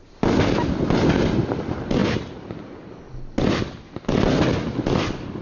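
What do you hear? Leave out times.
Riakeo Max Load #4, a 1.4G 500-gram fireworks cake, firing shot after shot.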